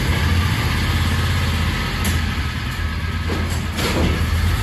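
Utility vehicle's engine running steadily at low speed as the side-by-side creeps forward, a constant low engine note.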